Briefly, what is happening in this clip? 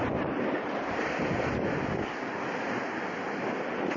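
Sled sliding fast over snow, with wind rushing over the microphone.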